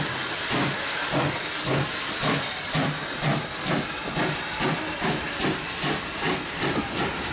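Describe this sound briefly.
GWR 64XX class 0-6-0 pannier tank steam locomotive No. 6430 pulling away with its train.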